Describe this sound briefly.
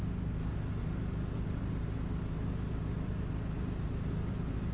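Steady low engine and road rumble of a vehicle driving at an even pace.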